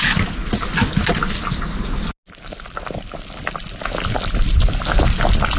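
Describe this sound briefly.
Curry boiling hard in a metal wok over a wood fire: a dense stream of small bubbling pops.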